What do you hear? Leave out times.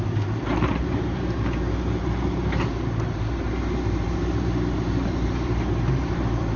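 Diesel engine of a Liebherr wheeled excavator running steadily while its bucket scrapes through demolition rubble, with scattered knocks and clatter of broken concrete, bricks and roof tiles.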